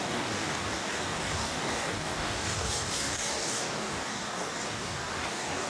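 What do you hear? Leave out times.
Heavy machinery working a debris pile: the steady din of excavator and truck diesel engines, rising and falling in pitch at times.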